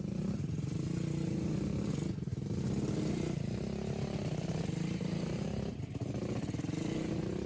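Motorcycle engines running close by, their pitch rising and falling a little, with a few brief dips in level.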